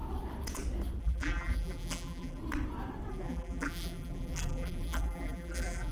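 Wet mouth clicks and lip smacks from fingers being licked clean, a sharp click about once a second.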